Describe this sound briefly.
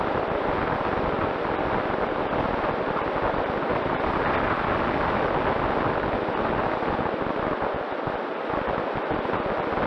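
Onboard audio of a Mini Talon RC plane in flight: the loud, steady rush of wind over the airframe mixed with its Sunnysky 2212 brushless motor and propeller running at cruise, with a faint steady whine.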